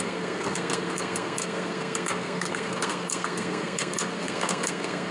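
Irregular light metallic clicks, a few a second, of a homemade cotter-pin pick working the pin tumblers of a toolbox lock while a torsion bar holds slight turning pressure. A steady low hum runs underneath.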